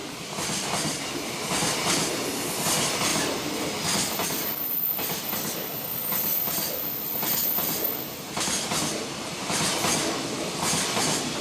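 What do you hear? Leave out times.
EF210 electric locomotive passing at speed with a long container freight train.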